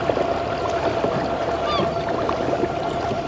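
Remigo One electric outboard running under way, almost silent: a faint steady hum under the wash of water around the boat. One short bird call about one and a half seconds in.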